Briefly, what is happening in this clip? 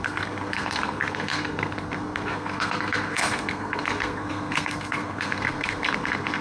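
Plastic gears in a clockwork toy tractor's gearbox clicking irregularly as the mechanism is turned by hand.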